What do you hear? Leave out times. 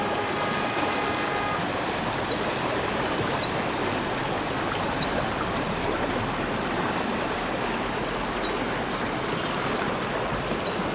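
A small stream rushing steadily over stones.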